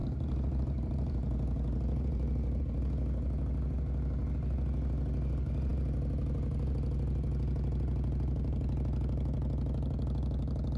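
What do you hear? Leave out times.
Indian Scout Bobber Twenty's liquid-cooled 1133 cc V-twin idling steadily through Vance & Hines mufflers, loud and even throughout.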